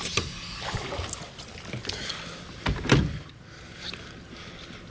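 Bow-mounted electric trolling motor being raised and stowed on its mount: a few light knocks and rattles of the shaft and bracket, then one heavy clunk about three seconds in.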